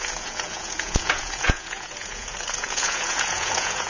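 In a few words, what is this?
frying oil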